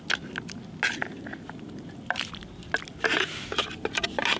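Metal fork scraping and clinking against a fish tin and a metal pot while scooping tinned fish in tomato sauce into noodles: a string of irregular clicks and short scrapes, busiest in the last second and a half.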